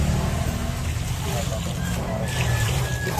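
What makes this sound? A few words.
vehicle engine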